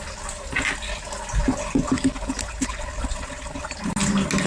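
Small screws being driven back into the plastic base of an Osmio Duo hydrogen water bottle with a small screwdriver: scattered light clicks and scrapes, clustered about two seconds in and again near the end.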